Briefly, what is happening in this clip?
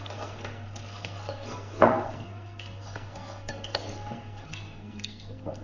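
Chopsticks clicking and knocking against porcelain rice bowls during a meal.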